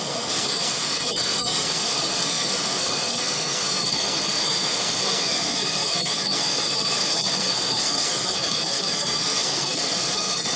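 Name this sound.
air cooler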